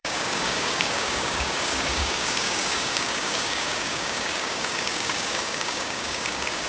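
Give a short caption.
Steady rain falling, an even hiss.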